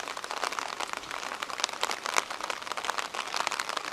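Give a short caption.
Steady rain falling, an even hiss with a dense scatter of sharp, close drop clicks.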